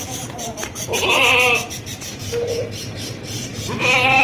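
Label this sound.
goat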